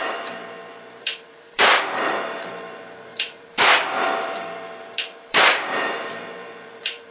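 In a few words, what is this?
capacitor discharge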